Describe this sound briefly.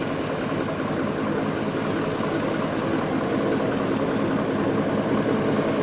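Boeing Stearman biplane's radial engine running at low power as it taxis, growing steadily louder as it comes toward the microphone.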